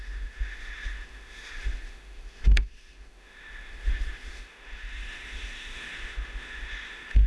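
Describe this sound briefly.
Skis hissing through powder snow in swells as the skier turns, with low thumps and rumble on the skier's camera.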